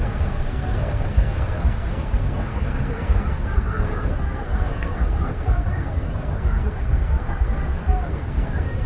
Street Market, Choma, Zambia - Talking to Chitenge traders...
...continuing my stroll among the Chitenge traders... chatting...